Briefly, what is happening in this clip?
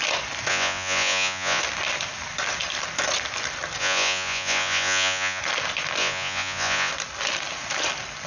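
Crab claws being stirred in a metal wok with a metal skimmer: the hard shells clatter and scrape against the pan in a dense run of irregular clicks.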